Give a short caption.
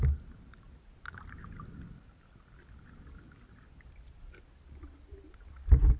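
Muffled underwater sound picked up by a camera held below the surface: a splash-like burst just as it goes under.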